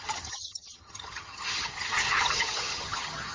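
River water splashing and sloshing in irregular bursts as a keepnet is worked in the water to let caught barbel out.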